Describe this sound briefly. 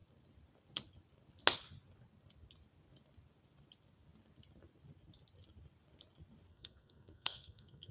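Wood fire in a fire bowl crackling, with scattered sharp pops.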